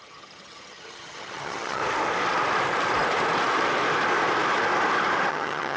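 Gauge one garden model train running past on its track: a steady rushing noise that builds over the first two seconds, holds, and begins to fade near the end.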